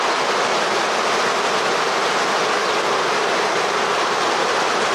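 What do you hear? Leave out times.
Steady rush of a river in flood, fast turbulent water churning past the embankments and over a weir.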